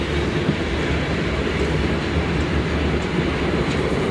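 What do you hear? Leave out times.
Steady, loud rushing noise of a steam train standing at the platform.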